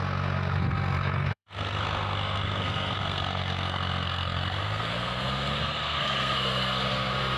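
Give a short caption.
John Deere 5105 tractor's diesel engine working steadily under load, pulling a disc harrow.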